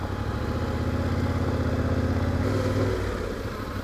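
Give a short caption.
Yamaha Ténéré 700's parallel-twin engine running under way on a gravel track, the throttle opening and easing off in repeated surges.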